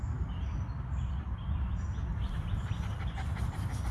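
Welsh terrier panting, out of breath from running fetch, over a steady low rumble.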